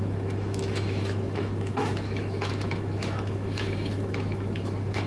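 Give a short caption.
Eating by hand from a plate: quiet chewing and a few sharp clicks of fingers and food against the plate.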